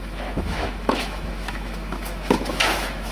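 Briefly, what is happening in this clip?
Tennis ball struck back and forth with rackets in a rally on a clay court.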